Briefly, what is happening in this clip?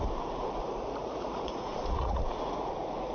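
River water running steadily over rocks in a shallow stretch, a constant rushing. A few short low thumps break through it.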